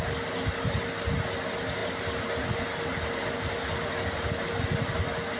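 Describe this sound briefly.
Steady mechanical hum of a running room appliance with one constant tone, over soft, irregular low bumps.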